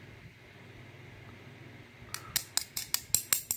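After about two seconds of quiet, a fast run of sharp little metal clicks, about six a second, from a threaded brass lock cylinder being worked to free a pin stuck in one of its chambers.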